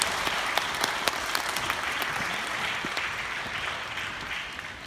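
Audience applauding, a dense patter of clapping that gradually thins and fades out near the end.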